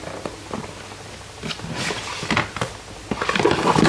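An oracle card deck being handled in its cardboard box: quiet at first, then scattered soft rustles and taps, and a few sharper knocks and scrapes near the end as the deck is lifted out of the box.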